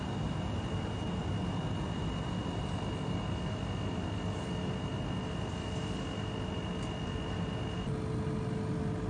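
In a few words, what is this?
machine hum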